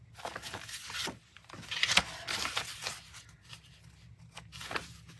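Clear plastic zip-top bag and plastic sheet protectors rustling and crinkling as paper quilt patterns are handled and flipped through, in irregular crackles, loudest a little past one and a half seconds in.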